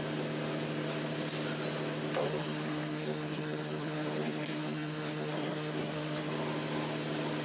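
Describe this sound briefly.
A steady appliance hum runs at a constant level throughout, with a few faint clicks as raw potato slices are set down in a glass baking dish.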